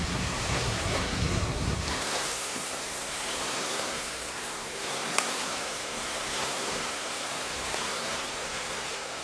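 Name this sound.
campfire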